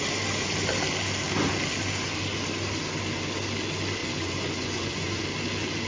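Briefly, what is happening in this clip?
Mutton curry sizzling and bubbling in a pan on the stove: a steady hiss that starts abruptly, with a steady low hum underneath and a few faint ticks.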